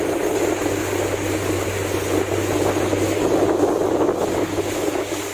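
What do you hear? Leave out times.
A small boat under way, with water rushing and splashing along the hull, the steady low hum of an electric outboard motor, and wind buffeting the microphone.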